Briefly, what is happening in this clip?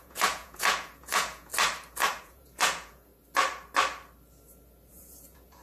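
Chef's knife chopping chili peppers on a plastic cutting board.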